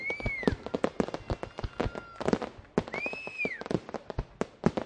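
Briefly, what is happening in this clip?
Fireworks going off in rapid succession: a dense run of bangs and crackling bursts. A few brief high whistles rise and fall over it.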